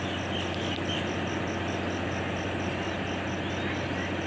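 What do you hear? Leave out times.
Steady low engine hum, with a high, rapid pulsing trill and a few short rising chirps over it.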